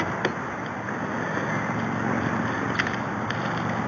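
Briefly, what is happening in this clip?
Water lapping and sloshing around a kayak's hull.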